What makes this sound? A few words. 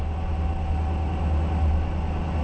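train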